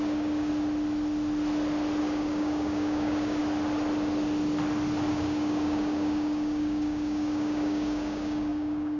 Berlin, Schönleinstr. - station cleaning
subway u8 schönleinstr., workers cleaning the station at night.